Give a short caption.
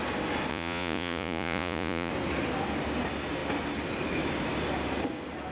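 A pair of coupled TGV trainsets rolling past at close range: a steady rumble of wheels on rail.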